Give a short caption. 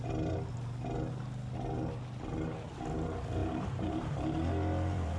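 ATV engine working hard in mud.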